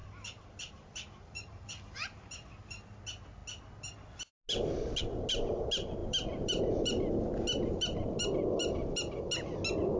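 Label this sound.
prairie dog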